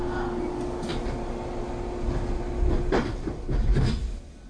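Passenger doors of a JR West 225-series electric train sliding shut, ending in a thud about four seconds in, after which the surroundings turn much quieter. A steady hum from the standing train runs underneath.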